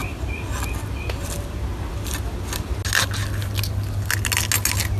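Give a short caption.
A fish being scaled and cut against a boti's fixed curved blade: short, sharp scraping strokes in a few bursts.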